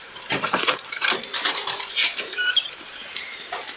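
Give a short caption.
Goats jostling and moving about in a pen.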